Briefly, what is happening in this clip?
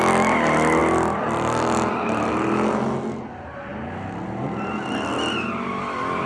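Cars drifting and doing donuts, engines revving hard with pitch swinging up and down over and over, and tires squealing as they slide.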